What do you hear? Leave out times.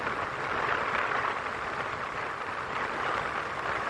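Wind rushing over a phone's microphone held out of a moving car's window, mixed with tyre and road noise, steady and loud.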